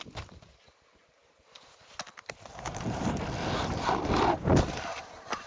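Mountain bike rolling fast down a rough trail: a rush of tyre and wind noise builds from a couple of seconds in, peaks near the end, then eases. Scattered sharp knocks and rattles come from the bike over the rough ground.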